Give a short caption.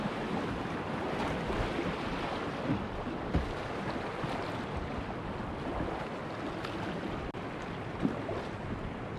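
Whitewater rapids rushing steadily, with a few brief knocks along the way.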